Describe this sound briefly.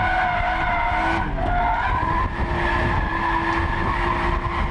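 Nissan Skyline R32 GTS-4's engine revving hard through a drift, its pitch rising and falling repeatedly, with tyres skidding. Heard from inside the cabin.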